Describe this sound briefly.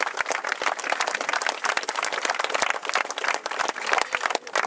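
Crowd applauding.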